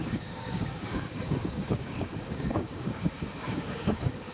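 Passenger train running, heard from inside a coach at an open barred window: a steady rumble of wheels on the rails with frequent irregular knocks and rattles.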